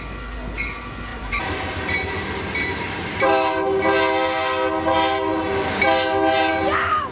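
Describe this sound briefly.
Diesel locomotive air horns sounding long blasts, each a chord of several steady tones, cut together from different recordings so the horn changes abruptly several times.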